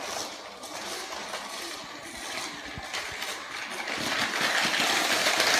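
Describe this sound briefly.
Lego high-speed passenger train running on plastic Lego track, its wheels clattering and rattling over the rails.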